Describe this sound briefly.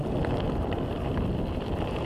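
Mountain bike rolling fast down a dirt and gravel track: wind rushing over the microphone, tyres on loose ground and the bike rattling, with scattered sharp knocks from bumps.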